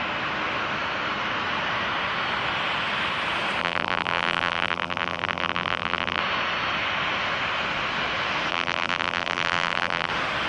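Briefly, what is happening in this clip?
Aircraft engines running, a steady loud noise that holds evenly throughout, with a faint steady whine showing through.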